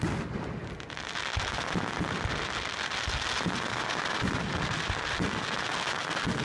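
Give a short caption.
Aerial fireworks display: shells bursting in a rapid string of sharp bangs.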